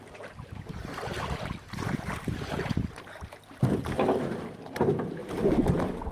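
Canoe being handled at a rocky shoreline: water sloshing against the hull, with a sudden louder bump about four seconds in.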